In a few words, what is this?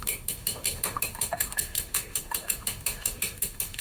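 fork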